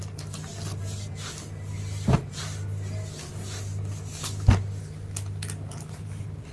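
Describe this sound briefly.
Suit cloth being handled and turned over by hand.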